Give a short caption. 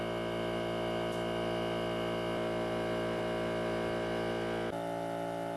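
A few soft rustles and clicks.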